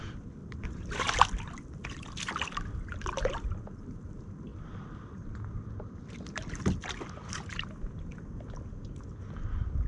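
Water splashing in two bouts, about one and a half seconds in and again about six and a half seconds in, as a small speckled trout thrashes at the surface while it is pulled alongside a kayak and taken by hand, over a low steady rumble.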